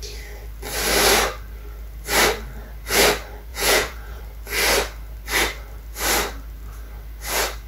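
A person blowing through pursed lips onto wet acrylic paint to push it out into a bloom: one longer blow, then seven short puffs with pauses between them.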